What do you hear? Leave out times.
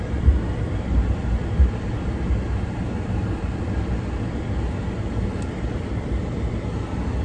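Vehicle cabin noise while driving slowly over a gravel track: a steady low rumble of engine and tyres on gravel.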